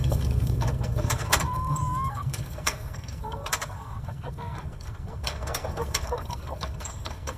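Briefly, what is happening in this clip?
Hens clucking, with a few drawn-out calls now and then, while they peck at feed in a hanging plastic feeder; many sharp taps of beaks come through between the calls.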